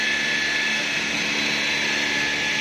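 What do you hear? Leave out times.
A steady mechanical whir and hiss from a running machine, unchanging in level.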